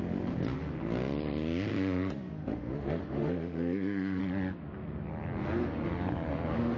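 Motocross dirt bike engines revving on the track, the engine note climbing and falling with throttle and gear changes. Several engine notes overlap, and it dips for a moment about four and a half seconds in.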